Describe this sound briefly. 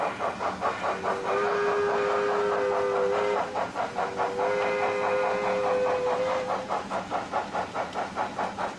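Model steam locomotive sound from HO-scale Trix H6 Mikados.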